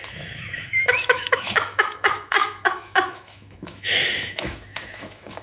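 A person laughing: a quick run of about nine short 'ha' bursts over two seconds, followed about a second later by a brief rustle.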